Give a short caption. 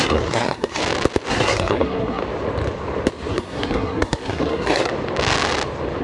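Aerial fireworks display: a continuous run of bangs from bursting shells over a rolling rumble.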